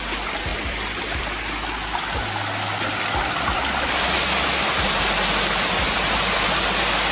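Shallow mountain stream running over rocks and between pools: a steady rush of water that gets slightly louder about halfway through.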